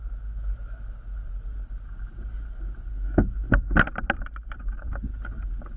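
Steady propeller hum of a camera drone over a low wind rumble on its microphone. A quick run of sharp clicks comes about three to four seconds in.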